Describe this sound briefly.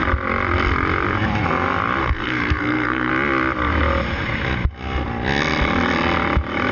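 Sport quad (racing ATV) engine at race throttle, heard close on board, its pitch rising and falling as it revs through the gears. The engine note drops briefly a few times.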